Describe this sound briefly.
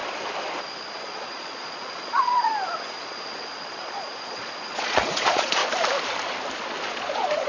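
Rocky stream running steadily.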